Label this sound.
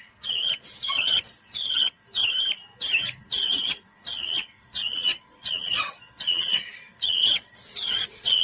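budgerigar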